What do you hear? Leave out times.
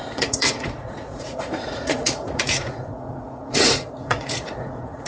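Scattered light metallic clicks and taps of a hand tool and fasteners as the nut is fitted to the new alternator's electrical terminal.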